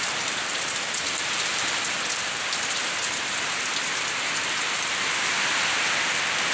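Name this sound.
rain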